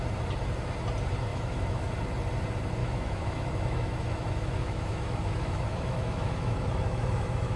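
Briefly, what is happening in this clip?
Mobile crane's diesel engine running steadily under load, a low, even hum as it powers the crane while a slung load is swung.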